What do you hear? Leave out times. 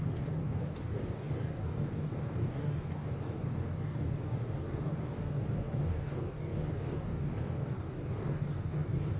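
Inside a car's cabin.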